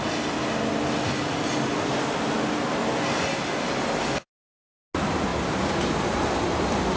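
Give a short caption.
Sydney light-rail trams running close by: an electric tram's motors humming and its steel wheels rolling on the rails.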